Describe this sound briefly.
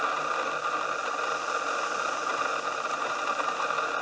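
A steady mechanical whir with several fixed tones and a faint pulsing low hum, like a motor running at idle.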